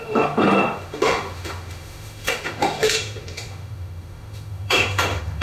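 A few light knocks and clicks of bottles being picked up and handled by the stove, spaced irregularly over a faint steady hum.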